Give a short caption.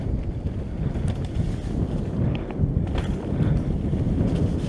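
Wind buffeting the microphone of a mountain bike riding down a rough dirt trail, with a steady low rumble and scattered sharp knocks and rattles from the bike over the ground.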